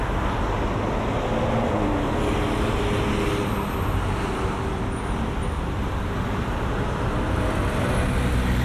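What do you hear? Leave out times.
Busy city road traffic: cars, a black cab and vans passing and pulling away from traffic lights, a steady rumble of engines and tyres with a few louder swells as vehicles go by.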